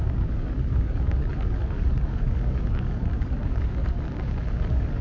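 Street noise in heavy rain: a steady low rumble with the hiss of rain and tyres on wet pavement.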